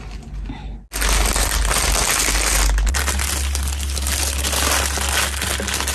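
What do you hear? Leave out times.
Plastic bouquet wrapping crinkling and rustling as it is handled and cut open, in several stretches broken by abrupt stops.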